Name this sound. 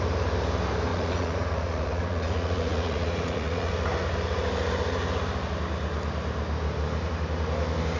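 skidder engine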